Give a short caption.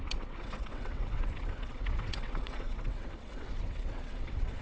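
Mountain bike being ridden along a trail: wind rumbling on the microphone over steady tyre noise, with scattered clicks and rattles from the bike.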